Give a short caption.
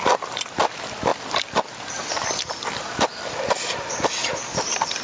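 Someone eating close to the microphone: a quick, irregular run of clicks and crunches from chewing and handling food.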